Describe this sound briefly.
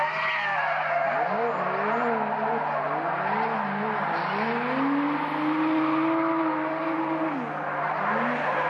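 Toyota JZX100 drift car's engine revving up and dropping back again and again as it drifts around a corner, with tyres squealing and skidding on the asphalt.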